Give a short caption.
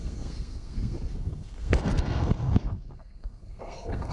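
Wind buffeting the microphone in gusts, a loud low rumble that swells and fades unevenly.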